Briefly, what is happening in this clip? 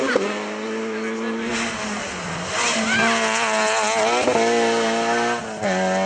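Rally cars' engines revved hard on a hillclimb, one car after another. The pitch climbs and drops back again and again with gear changes and lifts off the throttle.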